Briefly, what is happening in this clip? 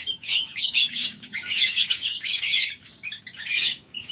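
A colony of lovebirds chattering together: a dense, continuous mass of high-pitched chirps and squeaks, with a few brief lulls.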